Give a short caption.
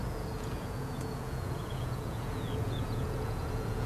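Two diesel-electric locomotives, Pacific National BL and 81 class, working slowly up a grade with a 40-hopper grain train: a low engine drone that grows louder as they approach.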